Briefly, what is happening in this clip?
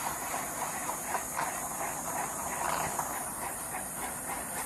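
Bandai Spacewarp marble coaster running: small steel balls roll and rattle along its plastic rail track as a steady clattering rush full of small clicks.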